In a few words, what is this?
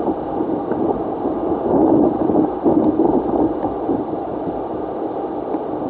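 seashore ambience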